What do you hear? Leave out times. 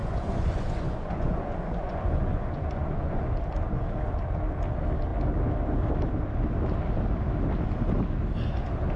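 Wind buffeting the microphone with a steady low rumble while riding a Trek Farley 9.6 fat bike, over an even hum that fits its wide knobby tyres rolling on pavement.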